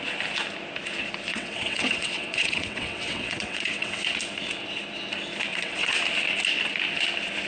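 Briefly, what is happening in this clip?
A square sheet of paper being folded and creased by hand into a paper fortune teller: irregular crinkles, rustles and small sharp clicks of paper pressed against a table.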